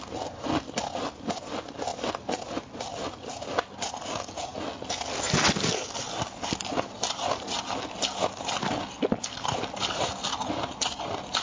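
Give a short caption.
Freezer frost being chewed, a dense run of small crackling crunches.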